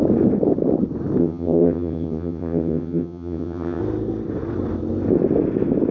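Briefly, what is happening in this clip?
Wind buffeting the microphone of a motorcycle-mounted camera while riding, with the motorcycle's engine running steadily underneath.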